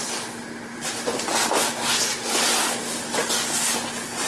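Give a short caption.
Rustling, shuffling and soft knocks of a person shifting his body on a folding exercise mat and lifting and placing his legs by hand, coming in scattered bursts.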